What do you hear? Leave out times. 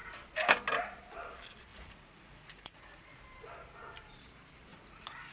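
Metal clinks and clicks from a screwdriver and parts being handled as a microwave oven's high-voltage capacitor is unfastened and lifted out.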